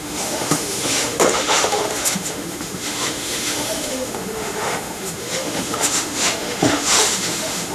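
Handling sounds of a newborn puppy being picked up off a plastic weighing tray: a sharp knock about a second in, rustling, and another knock near the end, over a steady low hum.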